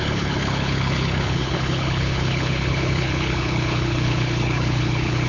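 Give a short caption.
A steady rush of surf.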